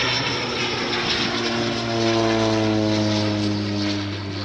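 Propeller airplane flying past: a steady engine drone that grows louder, peaks midway and then falls gradually in pitch as it goes by.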